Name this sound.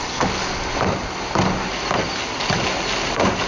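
car tyres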